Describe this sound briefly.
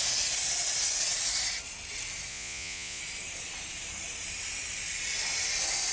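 Garden hose spray rinsing a muddy off-road truck tire.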